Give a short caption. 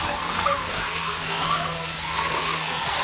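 Radio-controlled 4wd mini truggies racing on a dirt track, their motors whining in repeated short rises and falls in pitch as they accelerate and slow through the corners.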